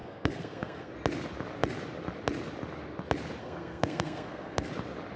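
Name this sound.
fireworks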